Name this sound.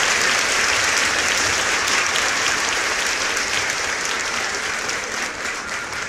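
applause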